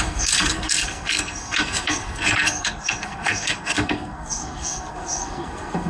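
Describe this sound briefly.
Hand socket ratchet clicking in several short runs of quick clicks as bolts on the car's underside are turned.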